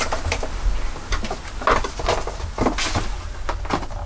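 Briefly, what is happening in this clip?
A cat scrabbling at a cardboard box and a string toy: an irregular run of knocks, scratches and rustles from paws on cardboard.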